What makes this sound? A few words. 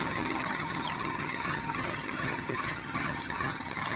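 tractor engine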